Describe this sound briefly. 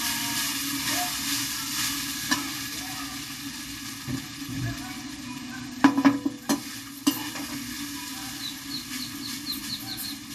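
Rice and vegetables being stir-fried in a pan with a metal slotted spoon.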